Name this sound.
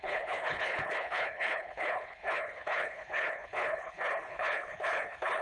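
model train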